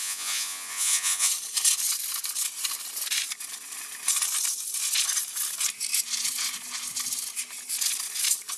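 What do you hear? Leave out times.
A jet of air hissing as it blows packed grass cuttings out of a Flymo Rollermo electric mower's motor and fan housing, with crackling and rattling from the debris.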